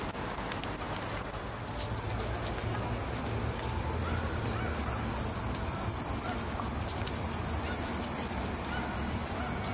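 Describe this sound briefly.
Night insects chirping steadily outdoors: a high continuous trill with a lower, rapidly pulsing chirp beneath it, over a low rumble.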